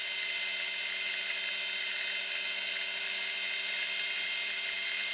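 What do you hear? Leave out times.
High-speed precision drill press running with a high, many-toned whine.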